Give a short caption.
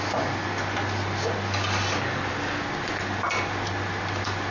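Scattered light clicks and taps as hands work a rubber tire onto the cast wheel of a Craftsman 12-inch bandsaw and move the wheel, seating the tire so it isn't bunched up. The taps are irregular.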